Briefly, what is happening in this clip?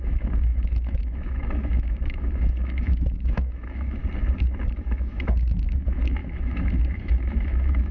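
Heavy, continuous low rumble of wind and vibration on an action camera riding a cyclocross bike over a rough grass and dirt course, with scattered knocks from bumps in the ground.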